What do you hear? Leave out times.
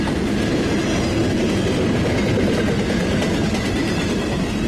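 Freight train cars rolling steadily past, wheels clattering on the rails, with a thin, high wheel squeal running through it.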